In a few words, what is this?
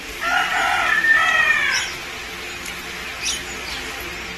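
rooster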